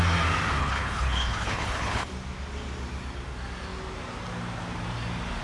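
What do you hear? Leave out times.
Road traffic going past.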